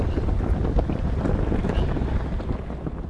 Flags Near Wharf, Goolwa, South Australia - Flags Near Wharf
While at Middleton for a few days, Kerry & I stopped in at Goolwa. Since it was a bit too windy for recording anything quiet, I decided to try recording the blowing flags outside the Goolwa Information Centre.
Between vehicles driving into the car park, just to the right of the flags, and over the nearby Hindmarsh Island bridge, I managed to get some usable sound.
Recorded using a pair of Audio Technica 3032's on a Schneider disk directly into a Sound Devices 702 recorder.
Recorded at 10:30am on Monday 22 December 2008